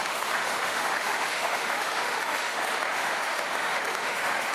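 Audience applause from many hands, breaking out all at once and holding steady.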